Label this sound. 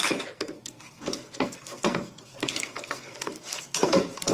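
power tool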